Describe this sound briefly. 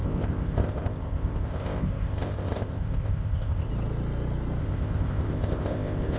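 Scooter engine running under way, its note steady for most of the time.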